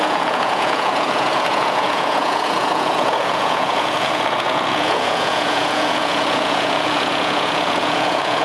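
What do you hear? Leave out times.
Two 12-volt compact reciprocating saws, a DeWalt DCS312 and a Milwaukee M12 Fuel Hackzall, running at once with blades sawing through a treated 2x4, a steady loud buzz of motors and blade strokes.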